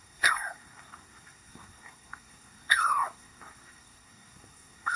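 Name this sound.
squirrel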